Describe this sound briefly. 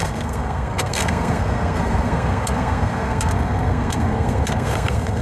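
Car heater blower fan running.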